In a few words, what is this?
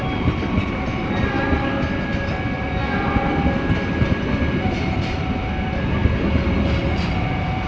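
train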